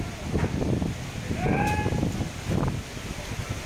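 Voices calling out, including one drawn-out call about two seconds in, over a steady rush of wind from an approaching storm.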